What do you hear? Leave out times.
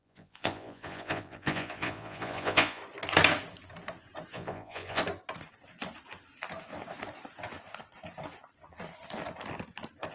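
Plastic linking cubes clicking and clattering against each other as rods of them are handled and taken out of a plastic bag, in bursts with a few short pauses.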